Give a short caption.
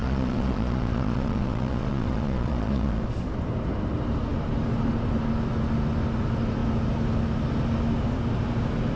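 Heavy truck's Cummins diesel engine running steadily under way, heard from inside the cab of a Kenworth K200 cabover.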